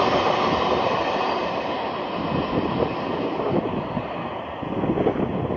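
Freight train of tank cars passing and receding: wheels clattering on the rails and a rumble that fades steadily as the last car moves away.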